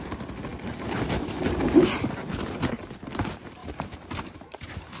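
Rustling and irregular knocking of a heavy yellow gear bag being hauled out of an SUV's cargo area and handled, with a louder scuffle about two seconds in.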